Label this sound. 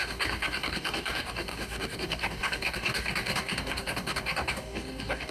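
scratch stick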